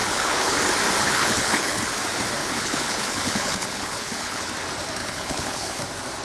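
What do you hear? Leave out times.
N-gauge model Kintetsu train running on its track: a steady, even rattling noise of wheels on rails and motor that swells and eases a little as the train goes round.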